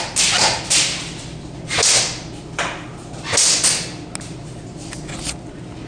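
Airsoft guns firing single shots: a few sharp cracks in the first second, two louder ones about two and three and a half seconds in, and fainter ones later, each with a short echo.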